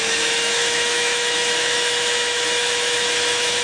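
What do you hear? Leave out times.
Electric drill driving a Sparta drill-bit sharpener while a high-speed-steel twist drill bit is held against its grinding stone: a steady motor whine over a grinding hiss.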